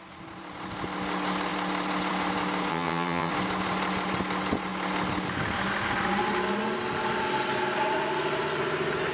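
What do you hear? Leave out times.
Diesel engine of a wheel loader running steadily as it drives over a pistol.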